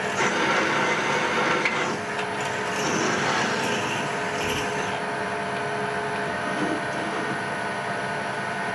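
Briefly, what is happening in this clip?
Bench drill press drilling through a steel workpiece: the motor and spindle whine steadily under the grinding, scraping noise of the twist drill cutting.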